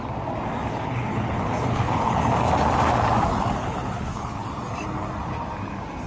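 A car passing on a wet cobblestone street. Its tyre and engine noise swells to a peak about two and a half seconds in, then fades.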